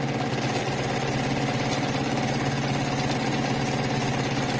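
Kohler WZ semi-industrial sewing machine running steadily at a constant speed while sewing a wide zigzag stitch, its motor and needle mechanism going without a break.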